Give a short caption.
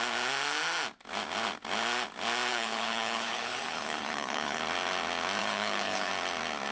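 Bosch PSB600RE hammer drill boring into concrete with an 8.5 mm masonry bit. The motor spins up with a rising whine and runs under load in long stretches.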